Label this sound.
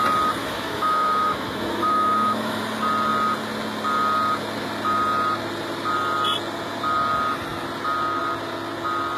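reverse alarm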